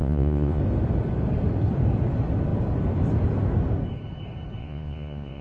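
Background noise of a large exhibition hall: a steady low rumble that drops abruptly about three and a half seconds in to a quieter hiss with a faint steady high tone.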